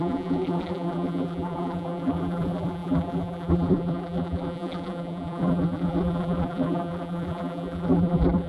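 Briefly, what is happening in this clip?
Strong wind buffeting the microphone over the steady wash of a rough sea breaking around the bridge piers.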